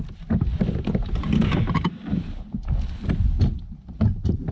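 Irregular knocks, bumps and clatter on a kayak as a freshly landed pike, the landing net and lures are handled on board.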